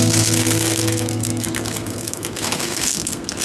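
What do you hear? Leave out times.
Aluminium foil crinkling and crackling in irregular bursts as hands press and crimp it around a food parcel.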